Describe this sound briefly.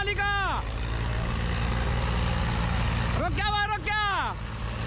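Diesel tractor engines of a Sonalika DI-35, a Farmtrac 60 EPI and a John Deere 5036 D running hard under load, pulling against each other on a chain in a tug of war. Their steady low drone runs on throughout.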